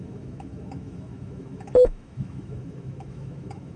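A single short, loud beep about two seconds in, over faint steady background hum with soft ticking.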